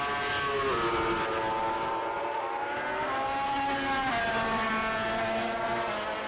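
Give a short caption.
MotoGP racing motorcycles, 1000 cc four-stroke prototypes, running hard on track. Their engine notes rise in pitch as they accelerate and drop between gears, with several bikes passing one after another in loud swells.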